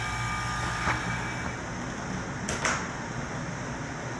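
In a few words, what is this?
vacuum pump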